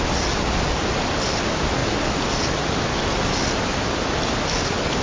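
Steady outdoor hiss from the camera's microphone, with faint high chirps or ticks repeating about once a second.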